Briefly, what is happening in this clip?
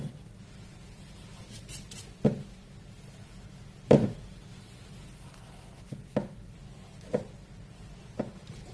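Pencil sketching on paper, with about a dozen irregular sharp taps and knocks of the pencil and hand against the paper and the table.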